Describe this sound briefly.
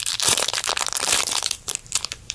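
Clear plastic packaging crinkling in irregular bursts with short pauses as a foam donut squishy sealed inside it is squeezed and turned in the hands.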